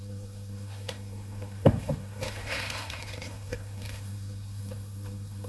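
A sharp knock about one and a half seconds in, then about a second of plastic-packet crinkling with a few small clicks as sultanas are taken out. A steady low hum runs underneath.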